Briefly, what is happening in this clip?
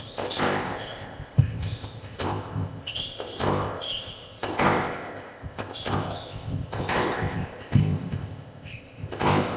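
A long squash rally.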